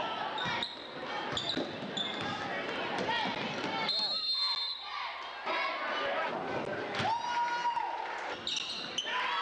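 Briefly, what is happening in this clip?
Basketball bouncing on a hardwood gym floor during play, among many spectators' voices and shouts echoing in the gym, with a few short held tones.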